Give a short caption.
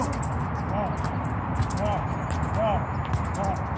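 Soccer balls being kicked and bouncing on a hard outdoor court: scattered sharp thuds over a steady low rumble, with voices faintly in the background.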